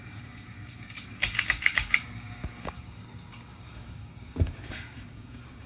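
Quick run of about seven sharp clicks, a little over a second in, from the beaded metal pull chain of a Harbor Breeze Whitestar ceiling fan being handled. A single dull thump comes near the end.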